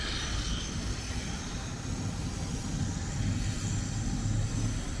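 ATR 72-500 turboprop airliner's engines and six-blade propellers running as it rolls along the runway, a low droning hum with a faint high turbine whine above it. The drone grows louder about halfway through.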